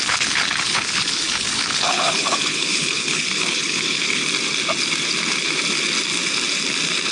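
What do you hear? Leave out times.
Small redfin fillets frying in a little oil in a small pan over a canister gas stove.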